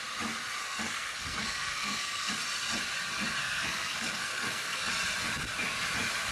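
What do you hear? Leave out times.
Austerity 0-6-0ST saddle-tank steam locomotive working toward the listener: its exhaust beats come faster as it gets under way, over a steady hiss of steam from its open cylinder drain cocks, and the sound grows louder as it nears.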